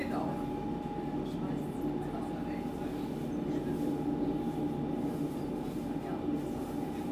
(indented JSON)
{
  "title": "berlin, inside suburban train",
  "date": "2009-04-29 20:20:00",
  "description": "recorded nov 14th, 2008.",
  "latitude": "52.44",
  "longitude": "13.23",
  "altitude": "44",
  "timezone": "GMT+1"
}